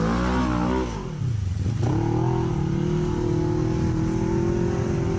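Polaris RZR 1000 side-by-side's engine revving hard as it drives through creek water, the revs falling away about a second in. An engine then revs up again and holds at a steady high pitch.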